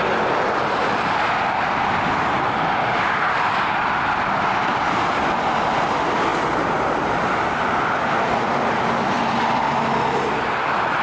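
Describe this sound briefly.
Steady road traffic: lorries and cars passing on a dual carriageway, a continuous roar of tyres and diesel engines.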